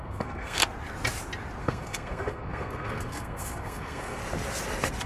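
Steady low rumble of outdoor vehicle noise, with a few short clicks and knocks from work on the jacked-up car's wheel.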